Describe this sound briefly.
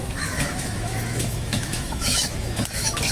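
A cleaver chopping fish on a wooden block: irregular knocks, with knife clinks and scrapes. Crows call several times in the background.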